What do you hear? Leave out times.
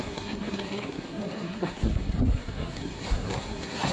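A crowd of vultures scuffling over a deer carcass: flapping wings and jostling bodies right at the microphone, with many sharp rustles and knocks.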